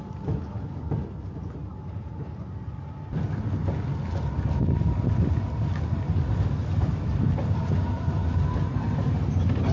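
Island shuttle bus driving along: a steady low rumble of the moving vehicle with a faint steady high tone, wind, and scattered rattles and knocks. It gets louder about three seconds in.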